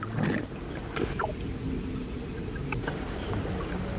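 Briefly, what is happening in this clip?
A hand sloshing and splashing in shallow stream water while feeling along the stony bottom for snails.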